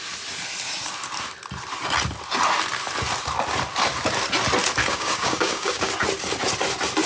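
Rustling and crinkling of a rolled diamond painting canvas and its white cover sheet being handled and rolled up, with many small clicks and taps throughout.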